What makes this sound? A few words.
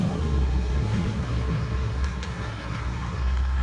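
car exhaust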